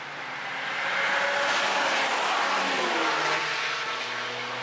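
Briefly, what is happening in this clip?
Cars driving past at speed one after another, about four passes in all, each engine swelling up and fading away with its pitch rising and dropping through gear changes.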